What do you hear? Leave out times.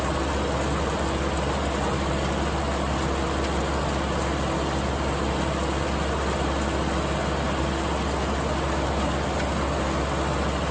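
Kubota MX5200 tractor's diesel engine running steadily under load, driving a New Holland haybine through the power take-off as it cuts standing hay; a constant low hum with the mower's running noise mixed in.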